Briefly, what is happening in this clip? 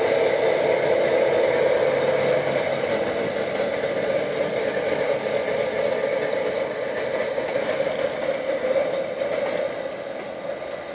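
Diesel locomotive hauling a train of passenger carriages passing by.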